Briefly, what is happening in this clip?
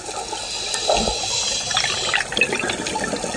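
Underwater sound of scuba breathing.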